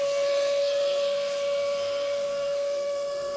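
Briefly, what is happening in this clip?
Small DC motor of a homemade mini water pump running with a steady high whine.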